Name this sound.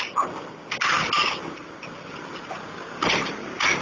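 sparring strikes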